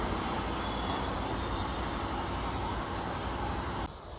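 Steady low outdoor rumble with a hiss over it, cutting off abruptly about four seconds in.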